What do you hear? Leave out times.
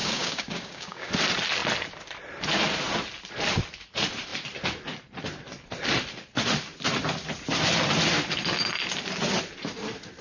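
Footsteps crunching and scraping over loose broken rock, stones clattering and shifting underfoot.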